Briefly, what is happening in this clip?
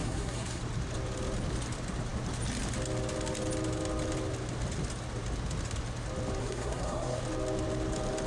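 Steady low rumble of a passenger train running, heard from inside the coach.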